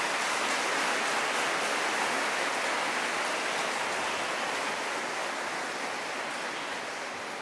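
Audience applause: an even wash of clapping that builds and then slowly fades out. A man's brief cough comes at the very start.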